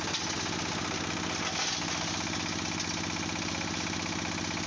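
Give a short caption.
Small single-cylinder diesel engine running steadily under load, driving a hammer crusher by belt.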